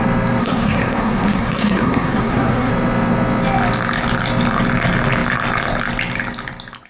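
Hot water poured from a kettle into a ceramic mug over a coffee bag, splashing and filling for about three seconds before cutting off abruptly. Before the pour there is a steady low hum.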